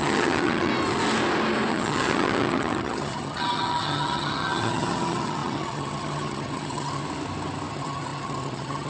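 Monster Jam trucks' supercharged V8 engines running loudly, echoing around an indoor arena.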